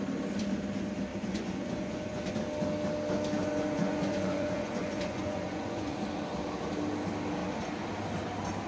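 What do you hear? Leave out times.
ER9M eight-car electric train rolling past close by.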